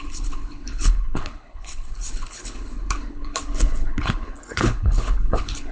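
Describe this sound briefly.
Trading card pack wrappers being torn open and crinkled as packs of baseball cards are opened, in several spells of rustling separated by quieter pauses.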